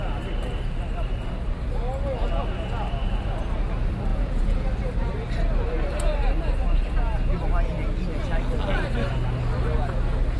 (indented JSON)
{
  "title": "中正區幸福里, Taipei City - protest",
  "date": "2014-04-01 17:25:00",
  "description": "Underworld gang leaders led a group of people, In a rude language against the people involved in the student movement of students",
  "latitude": "25.04",
  "longitude": "121.52",
  "altitude": "11",
  "timezone": "Asia/Taipei"
}